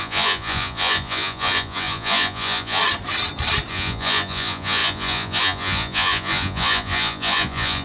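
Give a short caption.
TrailBlazer 24-inch takedown buck saw cutting through a log about ten inches thick.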